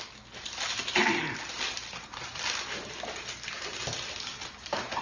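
Rustling and crinkling of product wrapping as a bar of soap is unwrapped by hand, with a short vocal sound about half a second in.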